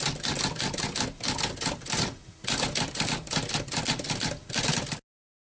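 Typewriter typing: a quick run of keystrokes with a short pause about halfway through, stopping abruptly a little past five seconds.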